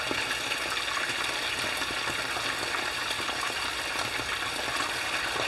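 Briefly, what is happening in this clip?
Hot oil sizzling and crackling steadily as raw chicken leg pieces shallow-fry in a frying pan, more pieces being laid into the oil one after another.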